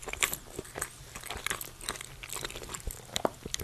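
Close-miked chewing of a mouthful of homemade banana cake, with many small mouth clicks throughout.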